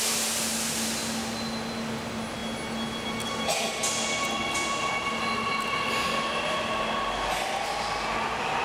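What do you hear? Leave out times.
Ui-Sinseol light metro train running through a subway tunnel.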